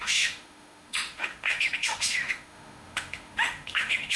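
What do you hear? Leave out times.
Talking budgerigar chattering and warbling in repeated high-pitched bursts with short pauses between them, its warble mixed with mimicked speech.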